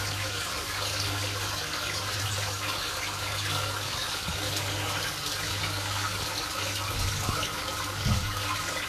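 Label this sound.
aquarium pump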